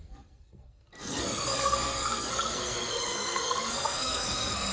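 Cordless drill starting about a second in and running steadily under load into a log post of the log furniture frame, its motor whine wavering slightly in pitch.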